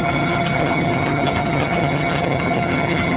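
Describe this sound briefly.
Aircraft cabin noise in flight: steady engine and airflow noise with several steady whining tones from the engines held throughout.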